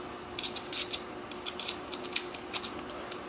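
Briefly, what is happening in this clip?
Small sharp metal clicks and light scrapes from a lock cylinder being handled and worked with a small hand tool as it is taken apart.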